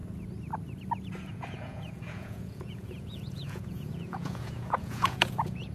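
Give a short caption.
Black bone chicken hen clucking while a brood of ducklings peeps.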